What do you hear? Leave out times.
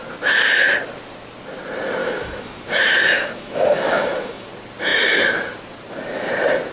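A woman breathing hard from exertion.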